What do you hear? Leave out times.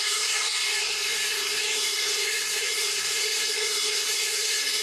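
Belt grinder running as a small flat steel knife spring is ground against the belt.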